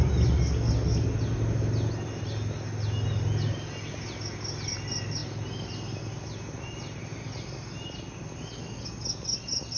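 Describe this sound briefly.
Insects and birds in a tropical garden: a steady high buzz.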